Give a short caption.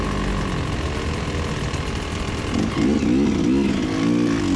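Dirt bike engine heard from on the bike as it rides a narrow trail, its revs rising and falling with the throttle.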